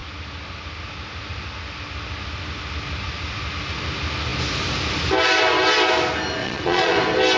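Norfolk Southern diesel freight locomotive approaching, its rumble growing steadily louder. It then sounds its multi-chime air horn: a long blast about five seconds in, a brief break, and a second blast starting shortly after.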